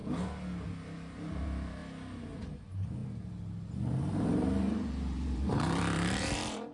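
Car engine revving repeatedly, the pitch rising and falling with each rev; the longest, loudest revs come in the second half, and the sound drops away sharply near the end.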